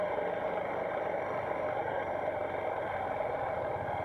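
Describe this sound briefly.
Motorcycle engine running steadily while riding at cruising speed, with road noise.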